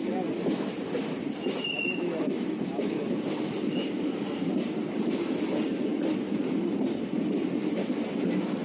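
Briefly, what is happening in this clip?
Amaravati Express passenger train running at speed, heard from on board: a steady rumble of wheels on rail, dotted with frequent clicks and knocks from the track.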